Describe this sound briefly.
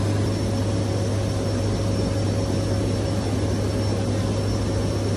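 Steady drone of a C-130J Super Hercules's turboprop engines and propellers heard inside the cargo hold in flight.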